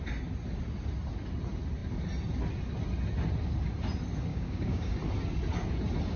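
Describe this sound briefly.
Loaded covered hopper cars of a freight train rolling past: a steady, heavy low rumble of steel wheels on rail with occasional clicks.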